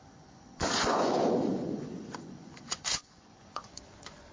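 A 12-gauge shotgun fires a single magnum Foster slug: one sharp, loud report that rolls away over about a second and a half. A few sharp clacks follow, the loudest about two seconds after the shot.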